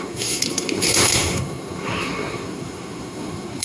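Small Mikov pocket knife with a stamped sheet-metal handle being handled: two brief metallic scrapes and rustles in the first second and a half, then a single sharp click near the end.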